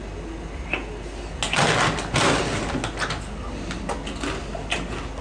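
Plastic snack packet crinkling and crackling as it is handled, starting about one and a half seconds in and loudest just after, then scattered crackles.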